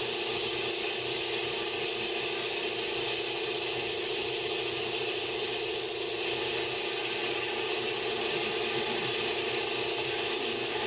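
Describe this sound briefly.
Compressed air blown into the engine's coolant hose, a steady hiss with a held whistle, forcing the coolant out of the open thermostat housing.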